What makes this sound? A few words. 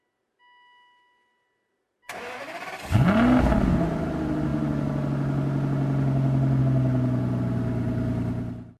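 car engine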